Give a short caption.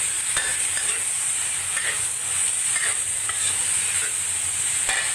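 Chicken breast pieces sizzling steadily in hot oil in a metal wok, with a metal spatula scraping and clicking against the pan now and then as they are stirred.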